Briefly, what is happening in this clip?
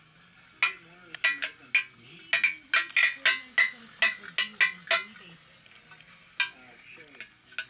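Spinning Beyblade tops clattering in a metal tin.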